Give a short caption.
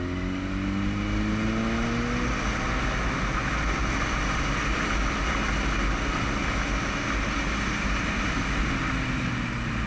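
Motorcycle ridden downhill, heard from the rider's helmet.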